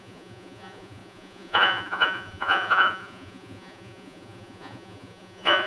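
A glass jar of black olives clinking as it is handled and olives are taken out: a quick run of about four light clinks with a short ring, then two more near the end.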